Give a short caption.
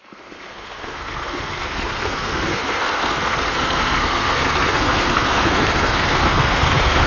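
Water splashing steadily from a pool waterfall.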